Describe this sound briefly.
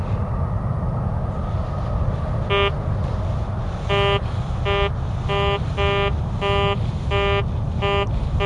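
Metal detector sounding its target tone in short beeps, all at the same pitch, as the coil sweeps over a buried target.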